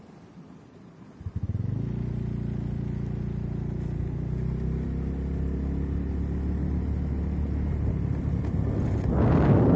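A motorcycle engine starts suddenly about one and a half seconds in and runs steadily, its pitch edging slowly up. Near the end a loud rush of wind on the microphone covers it.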